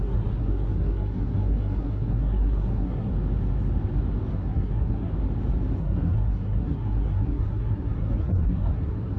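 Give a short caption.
Steady low road and engine rumble inside a car's cabin while driving on a paved road.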